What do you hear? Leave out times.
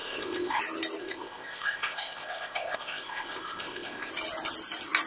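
Sliced onions and green chillies sizzling in oil in a non-stick wok, with a spatula scraping and tapping against the pan as they are stirred.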